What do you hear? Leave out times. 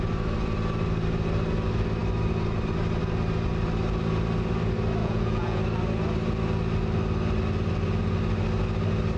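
A loud, steady mechanical hum of running engines or motors, with several low steady tones that do not change.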